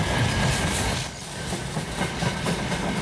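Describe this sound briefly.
Freight train of open gondola wagons rolling past close by: steel wheels clattering over the rail joints over a continuous rumble, the level dipping briefly now and then as the wagons go by.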